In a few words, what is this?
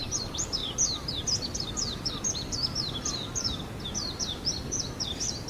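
bird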